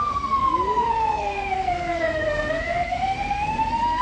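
Fire engine siren on a slow wail: a single tone slides down for about two and a half seconds, then climbs back up. A fainter second siren tone glides lower for a moment about a second in, over a steady background noise.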